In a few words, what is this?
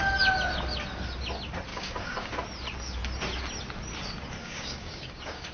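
rooster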